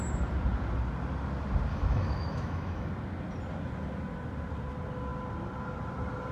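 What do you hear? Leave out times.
Street traffic and a tram passing, with a steady low rumble.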